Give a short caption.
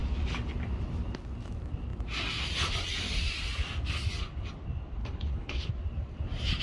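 Wide plastic paint-trimmer used as a squeegee, scraping over adhesive vinyl wrap in repeated strokes with pauses between them. It is pressing the vinyl down onto the plywood board and pushing out air bubbles.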